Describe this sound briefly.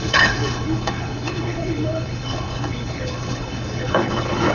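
Handling noise from fitting a rubber drive belt onto a turntable's metal platter.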